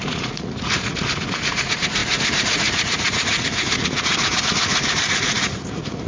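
Dry seasoning shaken out of a foil pouch: a fast, even rattling rustle from about half a second in until about a second before the end. A few sharp crackles from the wood fire come before and after it.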